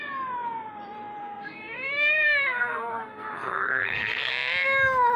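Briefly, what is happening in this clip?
A kitten meowing again and again in high, wavering calls, two of them louder and harsher.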